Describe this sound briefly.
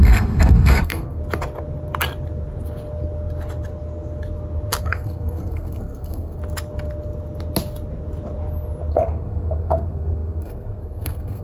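Water poured steadily from a jug into a tall plastic cup.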